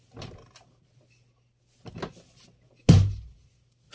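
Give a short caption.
Electrolux washing machine drum being turned by hand at its belt pulley: irregular clicks, scrapes and rubbing knocks.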